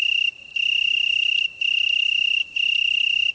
AMB-soir été,grillonRapproché
Close-up recording of a cricket, summer evening, Bourgogne
ambience, cricket, fiel, field-recording, grillon, nature, summer